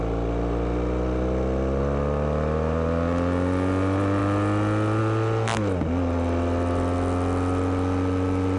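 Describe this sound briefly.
Sport bike engine pulling hard with revs climbing.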